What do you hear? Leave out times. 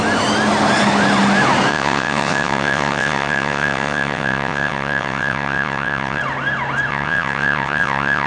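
UK police sirens on yelp.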